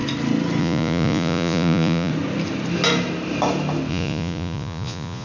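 A metal spoon clinking against a glass bowl and a steel pot as fried pakoras are pushed off into thick kadhi. There are a few sharp clinks, the loudest about two and a half seconds in, over a low steady hum.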